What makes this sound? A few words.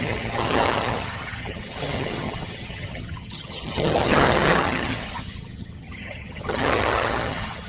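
sea waves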